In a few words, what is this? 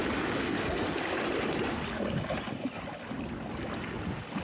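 waves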